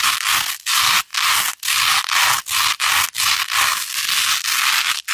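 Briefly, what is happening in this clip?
Hook-and-loop (velcro) hook tape rubbed and scratched against loop tape in rapid repeated strokes, a crisp, crunchy scratching.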